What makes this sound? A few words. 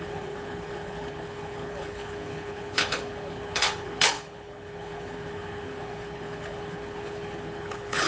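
power tool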